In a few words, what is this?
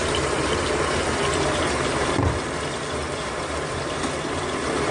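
frying food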